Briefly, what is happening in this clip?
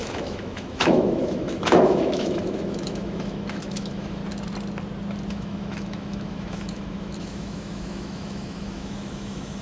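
Aerosol spray paint hissing from a can being sprayed onto a steel freight car.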